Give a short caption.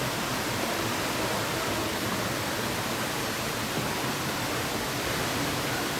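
Steady rush of falling and splashing water in an indoor pool hall.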